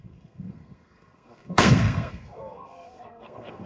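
A single loud black-powder gun shot a little under two seconds in, dying away in a short rumble, followed by excited voices.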